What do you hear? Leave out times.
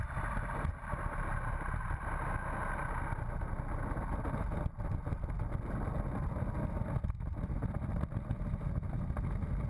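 Motor and propeller of a radio-controlled T-28 Trojan model airplane running while it taxis on the runway, over a steady low rumble.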